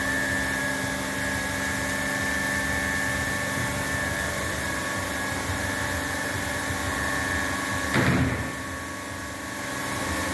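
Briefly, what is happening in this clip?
Tube ice machine running: its refrigeration compressor and pumps make a steady hum with several steady tones.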